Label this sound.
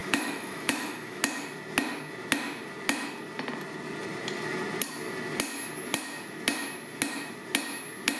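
hammer on anvil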